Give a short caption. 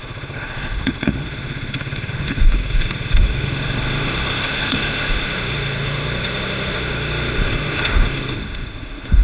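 Small dirt bike engine running at low speed over a rough forest trail, with rattles, clicks and several heavy thumps as the bike jolts over bumps.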